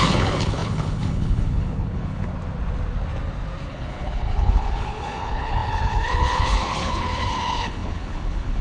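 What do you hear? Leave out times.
Pro Boat Zelos 36 Twin RC catamaran's twin brushless electric motors whining at high speed across two passes.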